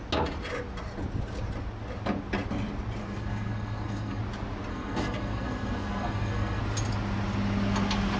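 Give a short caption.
Irregular sharp metal clinks and knocks of a wrench and bolt being worked at a pickup's panhard bar mount.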